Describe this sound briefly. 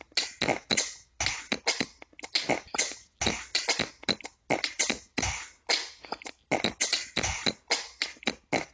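Beatboxing.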